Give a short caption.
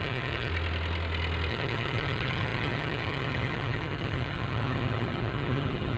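Powertrac Euro 55 tractor's diesel engine running steadily under load while its rotavator churns through wet paddy mud.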